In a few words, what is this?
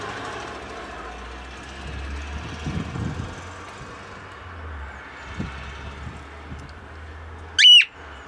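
cockatiel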